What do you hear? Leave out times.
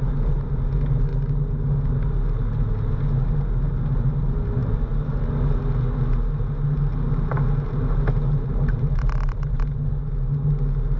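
Porsche 997's flat-six engine and its tyres on the wet road, heard from inside the cabin as a steady low drone while cruising, with a few faint clicks.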